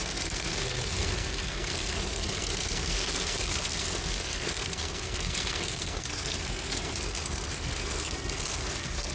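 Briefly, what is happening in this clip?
Heavy rain and hailstones pelting a car's windshield and roof, heard from inside the cabin as a dense, steady patter with many sharp hits, over the low rumble of the car on a flooded road.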